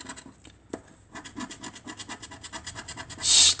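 A coin scratching the silver coating off a scratchcard in quick, rapid strokes.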